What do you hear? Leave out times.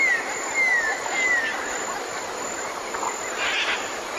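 Several birds chirping and calling off and on over a steady outdoor hiss.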